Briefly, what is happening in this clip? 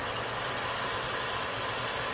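Horizontal metal-cutting bandsaw running steadily through steel square tubing.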